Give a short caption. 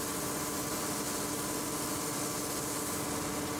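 Barge-loading machinery running steadily: a constant mechanical hum with an even hiss over it, as loose aggregate streams off the conveyor chute into the barge's hold.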